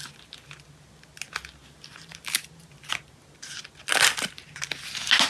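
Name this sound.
soap wrapper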